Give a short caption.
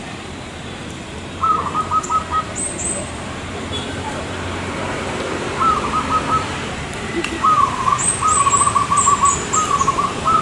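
Zebra doves (perkutut) cooing.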